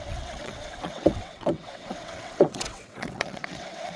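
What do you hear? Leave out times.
Wind buffeting the microphone and water lapping against a small boat's hull.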